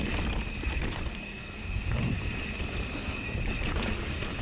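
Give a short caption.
Mountain bike ridden fast down a dirt trail: tyres rolling on dirt, wind rushing over the microphone, and knocks and rattles over bumps.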